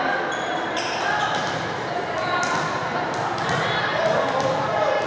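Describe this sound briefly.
Volleyball rally in an echoing gym: sharp slaps of the ball being served and hit, over continuous chatter and calls from players and spectators.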